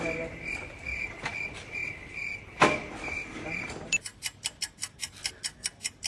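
Cricket chirping, a high pulsing chirp about three times a second, broken by one sharp hit about two and a half seconds in. Over the last three seconds it gives way to a run of rapid, even clicks, about five a second.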